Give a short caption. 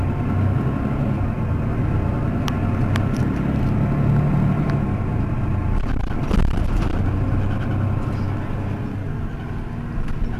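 Diesel engine of a Mercedes-Benz Citaro city bus running while the bus stands still, heard from behind at the engine end, with scattered sharp clicks.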